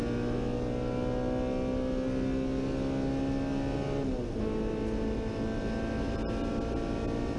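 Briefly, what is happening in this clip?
Built 1.9-litre B18C four-cylinder engine of a Honda Civic EG6 with a custom header, heard from inside the stripped cabin under hard track driving.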